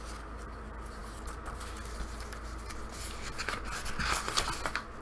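Paper rustling as the pages of a small handmade booklet are handled and turned, starting about three seconds in and coming in a few irregular strokes. Before that only a faint low hum.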